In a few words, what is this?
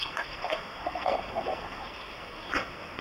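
clicks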